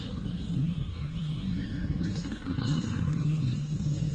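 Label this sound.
koala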